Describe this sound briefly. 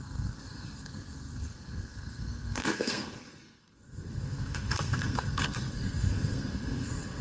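Three sharp shots from a scoped PCP air rifle fitted with a muzzle brake.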